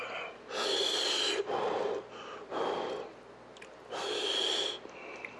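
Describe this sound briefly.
A person slurping hot noodles: a series of loud, airy slurps.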